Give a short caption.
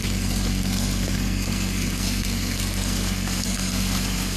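Kubota B2601 compact tractor's three-cylinder diesel running steadily under load while it drags a felled tree by a chain.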